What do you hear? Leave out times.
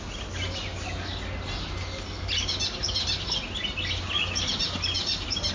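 A mixed flock of small aviary birds chirping and twittering in quick clusters, with wing flapping.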